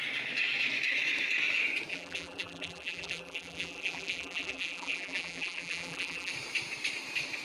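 Steam locomotive sound file of a GWR 16xx pannier tank played by a DCC sound decoder through the model's small speaker: a strong steam hiss for about two seconds, then steady exhaust chuffs at about four a second as the locomotive runs.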